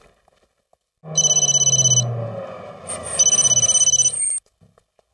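Telephone ringing with two trilling rings of about a second each, over a low street-traffic rumble that cuts off suddenly near the end.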